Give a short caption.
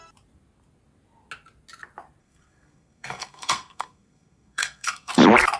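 Plastic toy ice cream scoops and cones clicking and tapping as they are handled.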